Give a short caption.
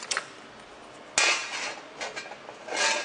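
A steel rule knocks and scrapes against a freshly welded thin sheet-steel panel as it is laid across the weld to check the distortion. Several light metallic knocks and scrapes.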